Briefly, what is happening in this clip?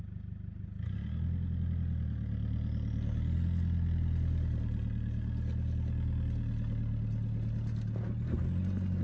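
Toyota Hilux engine working under load on a steep, rutted off-road climb, its revs rising and falling.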